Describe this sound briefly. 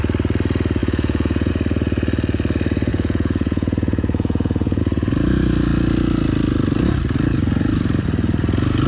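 Dirt bike engine running under way on the trail, its note steady with small rises and falls.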